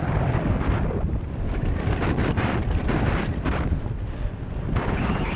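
Wind buffeting a helmet camera's microphone as a mountain bike rides fast down a dirt trail, with rumbling tyre noise and frequent knocks and rattles from bumps.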